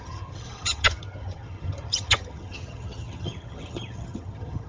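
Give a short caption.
Calf suckling from a goat's teat.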